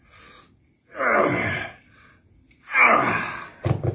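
A man's strained groaning exhales during seated dumbbell curls: two long groans, each falling in pitch, about a second and a half apart. Near the end comes a short knock as the dumbbell is put down.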